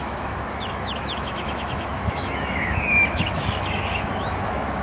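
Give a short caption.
Single-engine Cessna light plane flying low overhead.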